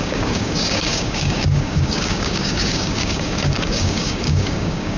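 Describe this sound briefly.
Scattered faint thumps and sharp clicks with some rustling as a lectern and its microphone are handled, over the low hum of a large hall.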